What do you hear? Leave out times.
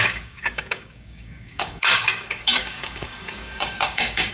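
Eggs being cracked open with a knife over a stainless steel bowl: sharp taps and metal clinks in quick runs.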